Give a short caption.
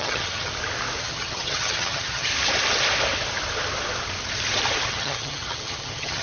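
Sea waves washing in, each a swell of hiss that rises and falls.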